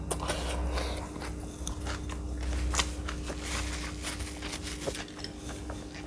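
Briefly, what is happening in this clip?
Close-miked eating sounds: a person chewing and biting noodles and boiled egg.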